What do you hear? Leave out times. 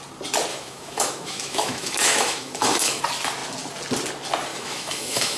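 Fluffy slime made from glue and shaving foam being squeezed, kneaded and stretched by hand, giving irregular wet clicks, squelches and pops for ASMR.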